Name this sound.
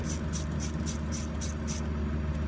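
ratchet wrench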